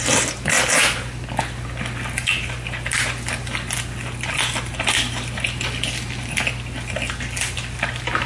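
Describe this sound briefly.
Close-miked chewing and wet mouth sounds of someone eating a sauce-soaked deshelled seafood boil, with many short smacks and clicks.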